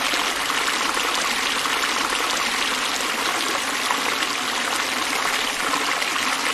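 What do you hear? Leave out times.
River water flowing steadily, an even rushing sound that never breaks or changes.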